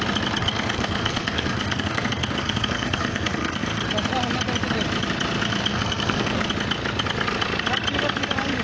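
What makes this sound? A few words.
paramotor engine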